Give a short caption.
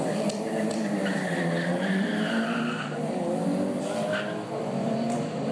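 Drag-racing car engines revving, their pitch rising and falling repeatedly.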